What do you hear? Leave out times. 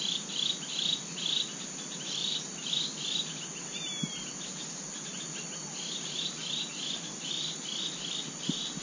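Mixed wild bird calls over a steady high insect drone.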